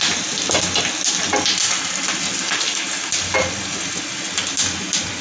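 Hot oil tempering sizzling in a small pan with mustard seeds, green chillies, curry leaves and sesame seeds, a steady hiss with scattered sharp clicks as the tempering is stirred.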